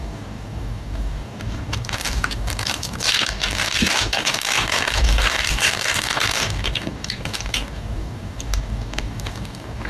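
Candy wrapper crinkled and torn open, loudest from about three and a half to six and a half seconds in, then faint scattered clicks of a soft candy being chewed.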